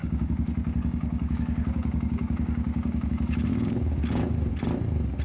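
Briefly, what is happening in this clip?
A Suzuki GD110 motorcycle engine runs steadily, fitted with a Nibbi 24mm carburettor and a mushroom high-flow air filter.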